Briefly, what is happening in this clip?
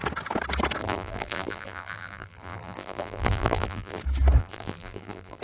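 Irregular clicks and knocks of wires and alligator-clip test leads being handled and clipped onto a tractor's dash wiring.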